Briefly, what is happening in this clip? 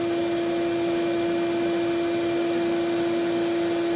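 Bandsaw running steadily with a constant hum while a hardwood block is cut.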